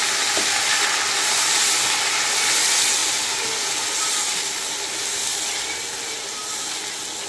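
Scotch bonnet pepper and onions frying in hot oil, a steady loud sizzling hiss that slowly dies down.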